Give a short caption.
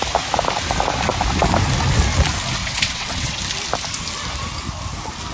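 Heavy rain pouring down in a steady hiss.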